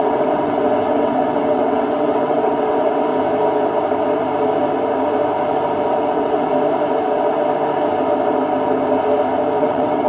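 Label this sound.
washing machine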